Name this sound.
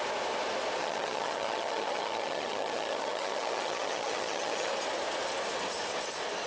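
freight train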